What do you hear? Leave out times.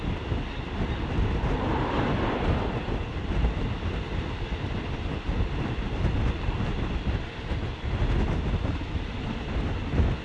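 Passenger train carriage running along the track, heard from an open carriage window: a steady, loud rumble of wheels on rail.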